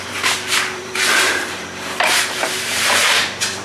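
Handling noise: several short rubbing and scraping sounds, with one sharper knock about two seconds in, over a faint steady hum.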